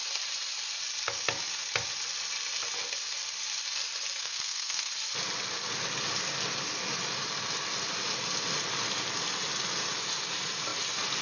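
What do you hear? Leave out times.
Steaks sizzling steadily in a hot frying pan on a gas hob.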